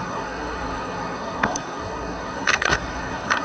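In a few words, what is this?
clicks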